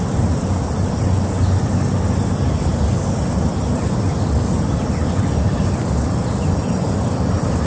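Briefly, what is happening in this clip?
Steady outdoor background noise: a low rumble with a faint high hiss above it.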